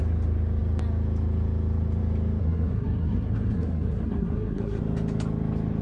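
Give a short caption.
Angels Flight cable-hauled funicular car running along its inclined rails, heard from inside the wooden car as a steady low drone with a constant hum. Passengers talk faintly underneath.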